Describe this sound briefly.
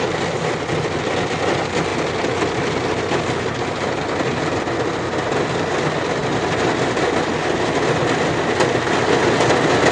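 Rain falling on a car's roof and windshield, heard from inside the cabin.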